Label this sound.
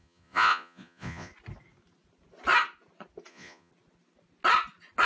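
dog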